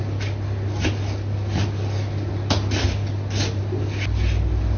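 Kitchen knife chopping an onion on a plastic cutting board: irregular knocks of the blade through the onion onto the board, roughly one or two a second, over a steady low hum.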